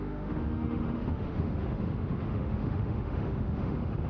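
BMW F800GS parallel-twin engine running under way, heard from a bike-mounted camera. About half a second in, the steady engine note gives way abruptly to a rougher, louder rush of wind and road noise over the engine, as at highway cruising speed.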